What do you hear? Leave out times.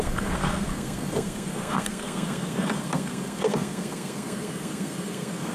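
Electric trolling motor running with a steady low hum.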